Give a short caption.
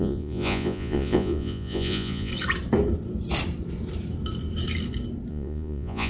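Soaked mayocoba beans dropped by the handful from a ceramic bowl into a pot of broth.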